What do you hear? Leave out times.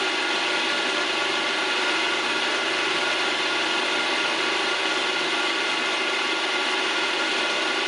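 Vertical milling machine running steadily at one speed, a constant mechanical hum with several steady high tones.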